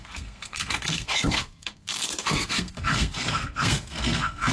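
Scraper scraping old fiberglass and resin off a boat deck in repeated rough strokes, about two or three a second.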